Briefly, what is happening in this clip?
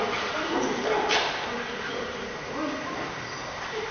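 A dog giving a few short yips and barks over people's voices.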